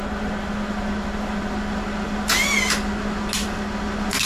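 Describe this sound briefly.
Arc welder tack-welding steel tabs to a steel wheel rim.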